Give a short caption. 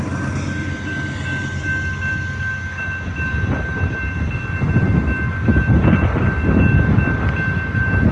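Freight train of autorack cars rolling past with a steady rumble and clickety-clack of wheels on rail joints.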